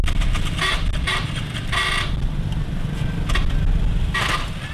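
Several short scrapes and clinks of a metal ladle working in a plastic bucket and against a steel serving bowl as braised food is ladled out, over a steady low rumble of motorbike traffic.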